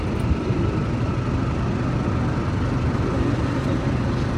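Steady low outdoor rumble, an even background noise with no distinct events.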